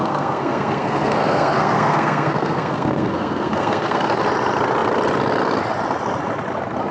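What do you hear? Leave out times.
Big cruiser motorcycles passing close by one after another, each engine swelling and rising in pitch as the bike accelerates away from the turn.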